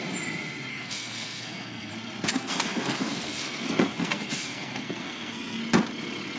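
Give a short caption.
Rear-loader garbage truck running at the curb while its crew empty plastic garbage toters into the hopper by hand. The engine and packer hydraulics run throughout, under repeated sharp knocks and bangs of carts and lids against the hopper.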